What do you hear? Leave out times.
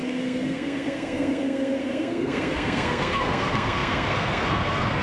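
Traxxas M41 RC speedboat's brushless motor whining under a loud rush of water and wind, heard from on board the boat at high speed.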